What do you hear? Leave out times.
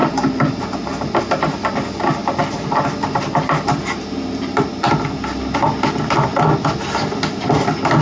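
Hand screwdriver driving a small screw into a wooden part: a run of small, irregular clicks and creaks.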